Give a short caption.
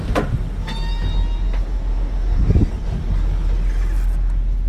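Steady low rumble of passenger trains standing at station platforms, changing abruptly a couple of times.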